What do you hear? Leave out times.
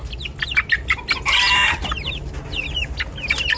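A group of young chickens peeping with rapid, short, high chirps.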